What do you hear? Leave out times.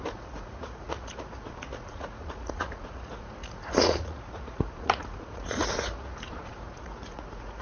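Close-miked eating of oily mutton curry: steady chewing and wet mouth clicks.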